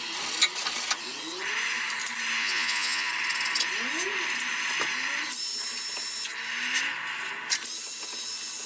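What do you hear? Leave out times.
Gas blowtorch hissing steadily as it heats bitumen underseal on a car's underside, with the scraping, clicking and knocking of a hand scraper lifting the softened coating.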